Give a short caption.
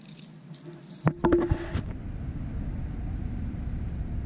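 Wind buffeting the microphone.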